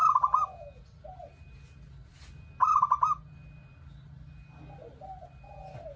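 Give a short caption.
Zebra dove (perkutut) cooing.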